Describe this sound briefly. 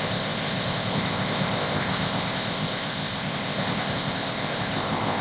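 Bell Huey helicopter's turbine engine and main rotor running on the ground during start-up: a whine climbs steadily in pitch as the engine and rotor come up to speed.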